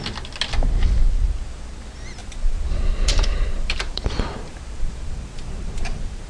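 Typing on a computer keyboard: scattered keystrokes in short runs as a few words are typed, with a single click near the end.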